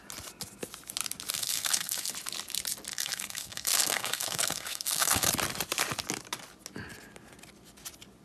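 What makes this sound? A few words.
foil wrapper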